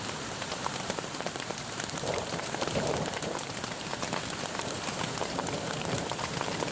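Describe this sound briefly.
Hail falling steadily on tent fabric: a dense, even hiss of countless small hits.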